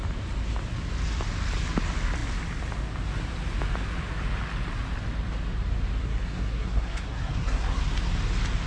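Steady city street noise of passing traffic, with a low rumble of wind on the microphone and a few faint ticks.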